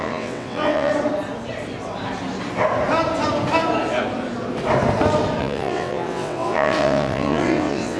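Dog barking repeatedly while running an agility course, mixed with a handler's calls.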